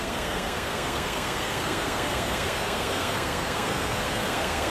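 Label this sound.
RC jet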